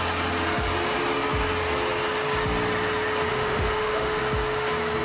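Ecovacs Deebot T10 Omni robot vacuum running: a steady rush of its suction fan with a constant whine, cutting off suddenly near the end.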